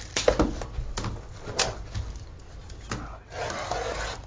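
Plastic shrink-wrap crinkling and a cardboard trading-card box being opened and handled by hand: a string of sharp clicks and taps, then a short rustle near the end.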